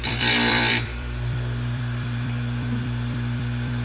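Tecomec FL-136 electric chain grinder's motor running with a steady hum; a moment in, the spinning grinding wheel bites into a link of a steel saw chain for under a second, a harsh hissing grind, then spins freely again.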